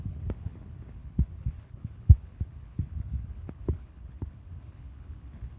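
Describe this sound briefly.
Handling noise as hands fold a cloth blouse piece around a small metal pot: irregular soft taps and knocks over a low rumble.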